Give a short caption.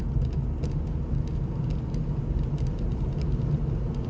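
Steady low rumble of a car driving, engine and tyres on the road, heard from inside the car's cabin.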